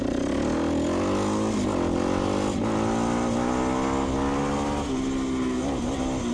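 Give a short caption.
Suzuki LT-Z400 quad's single-cylinder four-stroke engine pulling hard.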